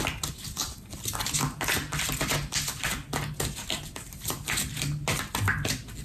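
A tarot deck being shuffled and handled: a run of soft, irregular card clicks and rustles, several a second.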